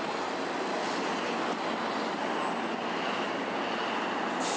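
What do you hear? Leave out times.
Steady city street traffic noise: cars and taxis passing.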